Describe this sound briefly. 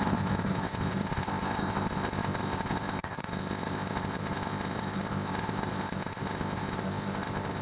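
Steady road and wind noise of a 2020 Hyundai Ioniq Electric cruising at expressway speed, with a steady mid-pitched hum and a fainter high whine over it.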